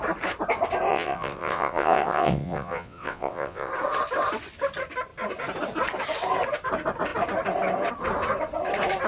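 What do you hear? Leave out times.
Chickens clucking without pause, with many short clicks through it.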